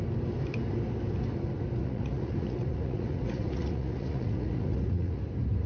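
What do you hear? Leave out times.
Steady engine and road rumble heard from inside a moving vehicle's cab on the highway.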